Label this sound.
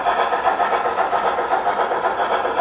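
model train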